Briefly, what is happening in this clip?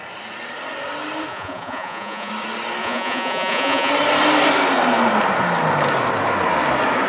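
Turbo inline-six of a 1987 Toyota Supra with an aftermarket exhaust, coming closer and getting louder as it is driven hard. Its engine note rises.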